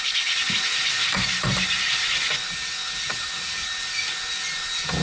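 Fine-grit sandpaper scrubbed back and forth over the carbon on a Ski-Doo snowmobile piston top, wetted with WD-40, in quick scratchy strokes that stop about two and a half seconds in. A couple of light knocks follow, and there is a thump near the end.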